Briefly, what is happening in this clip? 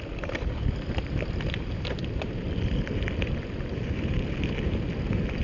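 Riding noise from a camera on a mountain bike moving along a dirt track: a steady low rumble of wind on the microphone and tyres rolling, with many small scattered clicks and rattles.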